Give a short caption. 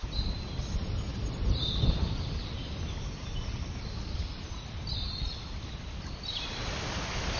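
Added nature ambience.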